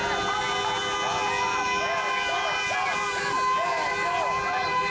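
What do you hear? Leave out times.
Vehicle horns held in long, steady blasts at several pitches at once, sounding together over the voices of a street crowd.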